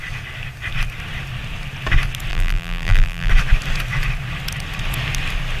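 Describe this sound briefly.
Wooden sledge's runners hissing over packed snow as it slides downhill, with a low rumble of wind.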